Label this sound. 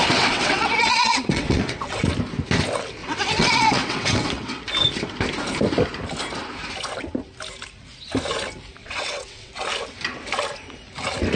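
goat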